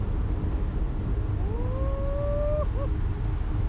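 Wind buffeting the camera's microphone in flight on a tandem paraglider: a loud, steady rush. About two seconds in, a single drawn-out tone rises and then holds for about a second.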